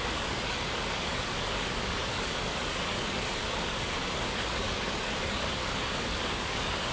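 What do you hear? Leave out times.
Steady, even rush of falling water, like a waterfall.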